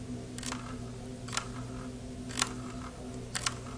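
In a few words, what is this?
toy car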